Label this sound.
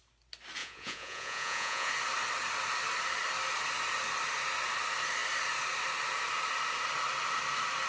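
hair dryer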